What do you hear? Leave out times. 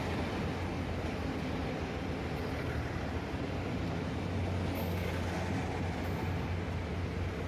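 A Taiwan Railways diesel multiple unit express running slowly into a station.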